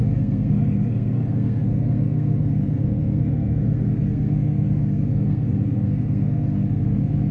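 Lamborghini Huracán V10 idling steadily, a deep, even exhaust note with no revving.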